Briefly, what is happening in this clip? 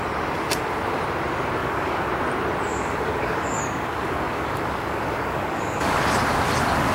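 Outdoor waterside ambience.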